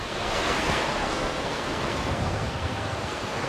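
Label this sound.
ocean waves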